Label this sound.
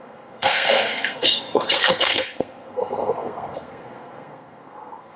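air rifle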